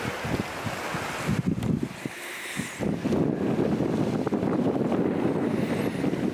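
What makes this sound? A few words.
wind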